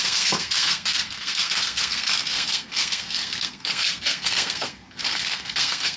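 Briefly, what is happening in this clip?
Aluminum foil being folded and crimped by hand into a closed cooking packet.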